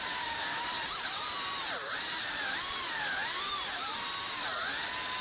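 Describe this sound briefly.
3.5-inch cinewhoop FPV drone's motors and propellers whining, the pitch rising and falling constantly with the throttle as it manoeuvres.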